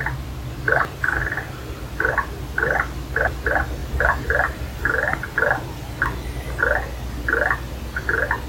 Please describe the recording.
Sound effects > Objects / House appliances
A very strange noise my fridge was making. Sounds like a metallic gurgling. Could be used as a machine sound, or it's also reminiscent of a frog.